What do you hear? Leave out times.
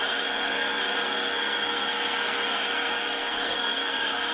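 Weston Deluxe electric tomato strainer's motor running with a steady hum of several tones while it presses tomatoes through its fine screen.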